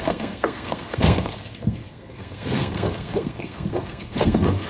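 Footsteps and rustling handling noise from a phone being carried, with irregular soft knocks and one sharper knock about a second in.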